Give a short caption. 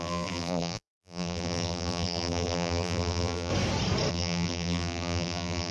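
Outdoor ambience of insects chirring steadily over a low, even rumble.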